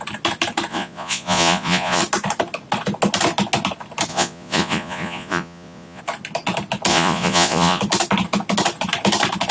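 Typing on a computer keyboard: a fast, irregular run of key clicks, with a brief pause a little past halfway.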